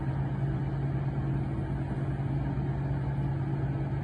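Steady low machine hum with an even drone that does not change.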